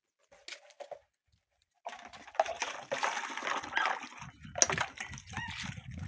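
Water splashing and sloshing in a metal basin as cups and dishes are washed by hand, with light clinks of the crockery; it starts about two seconds in. From about four seconds in, a low rumbling sound joins it.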